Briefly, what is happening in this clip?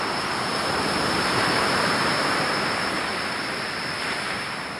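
Ocean surf: small waves breaking and washing in.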